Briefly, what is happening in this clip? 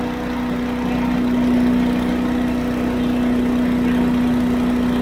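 Tractor-mounted 8 hp Little Wonder leaf blower running steadily, a strong even hum, together with the compact tractor's diesel engine as the tractor drives.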